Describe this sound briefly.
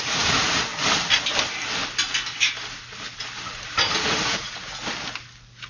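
Metal parts and hand tools clinking and clattering during mini bike assembly: irregular knocks and clinks, some close together, with short stretches of handling noise between them.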